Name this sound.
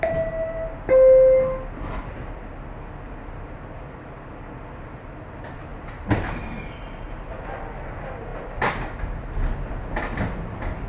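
subway train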